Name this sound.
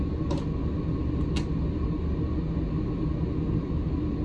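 room tone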